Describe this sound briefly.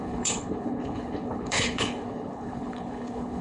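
A spoon clinking against an earthenware stew pot.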